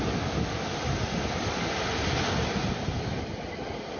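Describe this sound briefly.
Lake Michigan surf.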